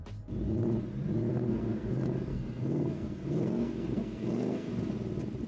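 Ford Mustang Mach 1's 5.0-litre V8 revved in about six quick throttle blips, each rising and falling, then settling back toward idle near the end. The active exhaust is set to Sport mode.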